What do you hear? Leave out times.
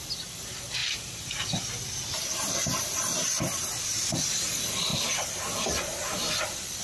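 Compressed-air hiss of spray painting on a pickup body.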